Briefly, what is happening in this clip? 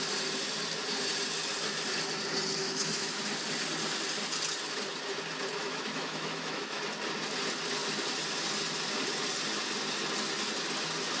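Electric motor-driven corn sheller running steadily while ears of dried corn are fed in and shelled, a constant loud mechanical whir with a steady hum and scattered small clicks.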